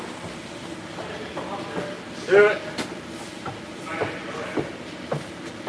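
A person's short vocal sound about halfway through, over a low steady background hum, with scattered light knocks and clicks.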